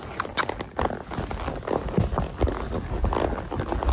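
A horse walking on a soft dirt trail: irregular muffled hoof thuds, with one sharper knock about two seconds in.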